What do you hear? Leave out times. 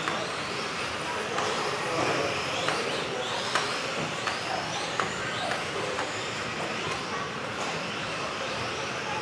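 Several radio-controlled model cars racing around an indoor track, their motors whining up and down in pitch as they accelerate and brake, over tyre and hall noise.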